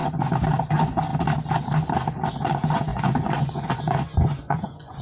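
Screwdriver turning the centre screw of a top-loading washing machine's pulsator tight, making quick irregular clicks and taps, several a second.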